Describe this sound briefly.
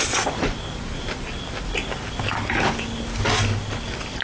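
A person chewing a mouthful of dak galbi (spicy stir-fried chicken).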